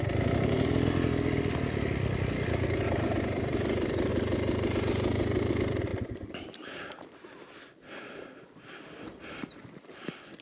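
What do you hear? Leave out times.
Two-stroke 300 cc engine of a Beta X Trainer 300 dirt bike running on a trail, revving up and down in repeated surges.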